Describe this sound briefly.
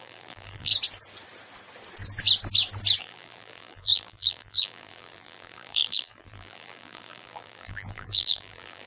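Caged cinereous tit (gelatik wingko) singing.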